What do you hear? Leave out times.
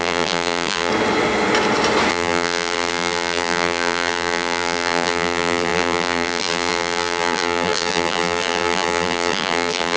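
Small sharp clicks and taps of a screwdriver and screws against a circuit board and plastic case as the board's mounting screws are started, scattered a dozen or so times.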